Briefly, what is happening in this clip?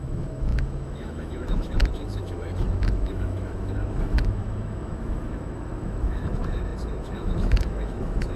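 A car driving at highway speed, heard from inside the cabin: a steady engine hum and tyre road noise, with a few sharp thumps.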